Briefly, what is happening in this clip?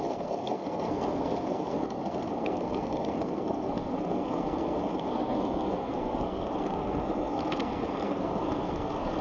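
Steady rush of wind buffeting a helmet-mounted camera and the rumble of small wheels rolling fast on asphalt, as a gravity-powered speed trike descends at speed.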